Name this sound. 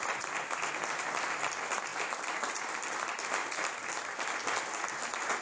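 audience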